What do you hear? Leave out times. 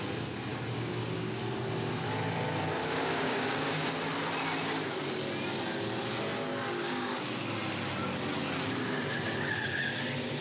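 Several dirt-track street stock race cars running laps together, their engines revving up and easing off again and again through the turns and down the straights.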